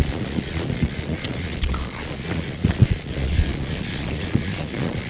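Whiteboard eraser rubbing across a whiteboard, wiping off marker writing in repeated strokes.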